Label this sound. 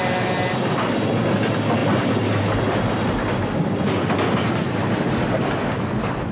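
truck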